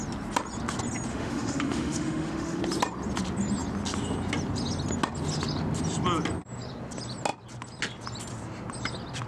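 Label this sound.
tennis racket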